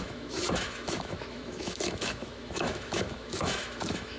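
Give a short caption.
Kitchen knife chopping vegetables on a wooden cutting board.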